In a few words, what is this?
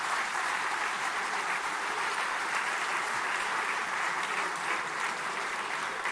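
applause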